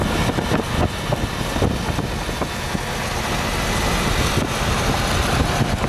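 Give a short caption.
Yamaha YZF-R1M sport motorcycle's inline-four engine running at speed, a dense, steady noise at an even level.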